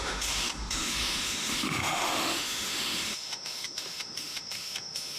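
Aerosol spray-paint can hissing for about three seconds, then a string of light clicks, over a steady high trill of insects.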